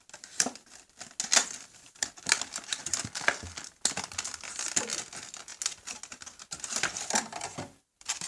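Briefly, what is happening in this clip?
Stiff clear plastic clamshell packaging being peeled and pried open by hand: crinkling and crackling with many irregular sharp clicks and snaps.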